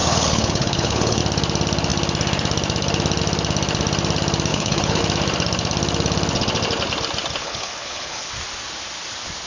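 Mountfield RV150 four-stroke lawnmower engine running steadily, then shut off about six seconds in and running down to a stop over about a second, leaving only quiet outdoor noise.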